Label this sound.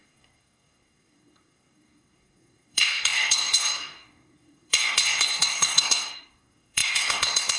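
slapper on sheet metal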